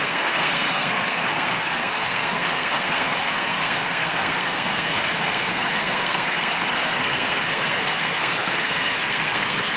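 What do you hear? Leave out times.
Steady rain falling, the first rain of the season: an even, unbroken hiss that holds at the same level throughout.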